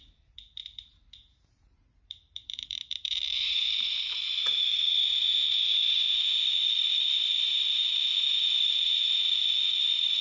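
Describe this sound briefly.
Inspector Alert Geiger counter clicking rapidly.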